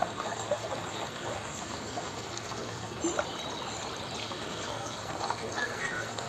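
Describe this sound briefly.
Shallow river flowing steadily over a stony bed, a constant babble of water.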